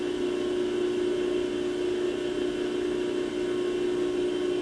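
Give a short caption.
Steady hum of a running electric machine motor, an even mid-pitched drone that does not change.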